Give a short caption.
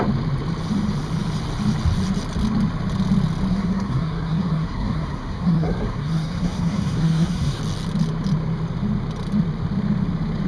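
Outboard motor idling steadily at the stern of a small fishing boat, a low even hum. Gusts of wind hit the microphone now and then.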